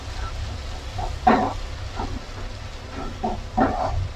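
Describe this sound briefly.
Spatula stirring and scraping scrambled egg and onion-tomato masala around a coated kadai, with a light sizzle underneath; about five short scrapes stand out.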